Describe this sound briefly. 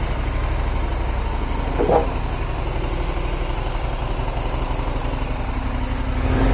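Motorcycle engine running at low speed.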